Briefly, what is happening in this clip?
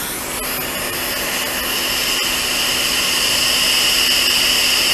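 Quick 861DW hot air rework station blowing on a logic board to heat two resistors for replacement. It makes a steady hiss with a whine, which shifts in pitch and loudness several times as the airflow changes.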